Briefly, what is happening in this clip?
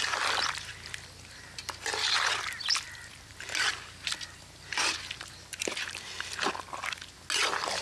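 Thick chicken curry simmering in a pot.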